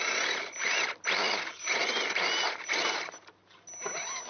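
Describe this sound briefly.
RC scale rock crawler's motor and gearbox whining in a series of short throttle bursts as it climbs over a rock. The pitch rises and falls with each burst.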